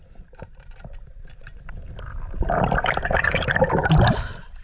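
Muffled underwater sound of a river with scattered faint clicks, then water splashing and rushing loudly from about two and a half seconds in as the camera breaks the surface.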